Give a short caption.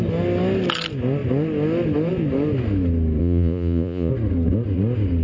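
Snowmobile engine revving up and down over and over as the sled works through deep snow, with a few sharp knocks.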